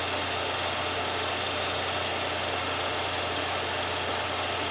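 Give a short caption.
Home-movie film projector running: a steady low hum with an even hiss.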